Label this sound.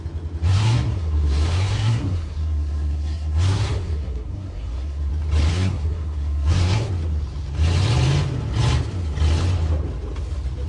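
truck engine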